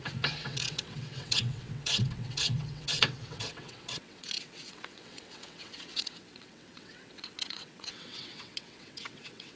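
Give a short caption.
3/8-inch ratchet clicking in irregular runs as bolts on an engine's cylinder head mounting bracket are undone, with clinks of metal on metal.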